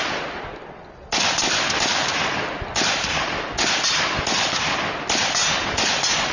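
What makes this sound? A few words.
rifle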